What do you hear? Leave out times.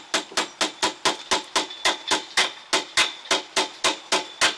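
Hammer nailing the timber of a wooden swing frame.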